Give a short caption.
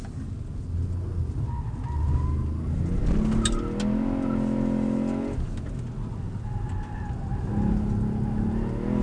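Ford Fiesta ST Performance's 1.5-litre turbocharged three-cylinder engine at full throttle on a fast circuit lap. The revs climb hard and drop at each gear change, several times over.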